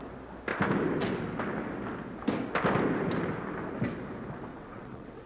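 Scattered gunfire and explosions: about half a dozen sharp reports, each trailing off in a rumble, the loudest a little past one second and around two seconds in, dying away toward the end.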